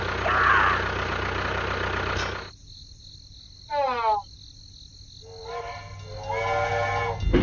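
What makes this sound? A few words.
train whistle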